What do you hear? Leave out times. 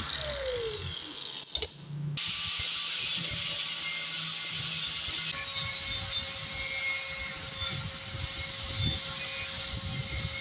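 Angle grinder with an abrasive disc grinding a steel file-knife blade.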